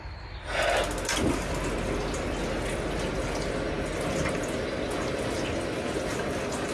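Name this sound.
running water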